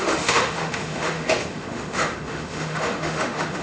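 Disposable aluminium foil pie pan and its clear plastic lid crinkling and clicking as they are handled, in a string of short, irregular rustles.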